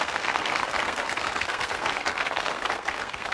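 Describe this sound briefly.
Studio audience applauding.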